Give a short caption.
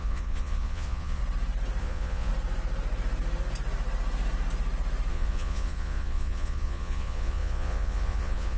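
Zetor 5011 tractor's three-cylinder diesel engine running steadily and loud, heard from inside the cab while pulling a two-furrow plough.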